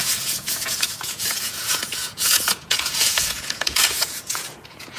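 A sheet of paper rustling and crackling as it is handled, folded and creased by hand, with a few sharper crackles around the middle.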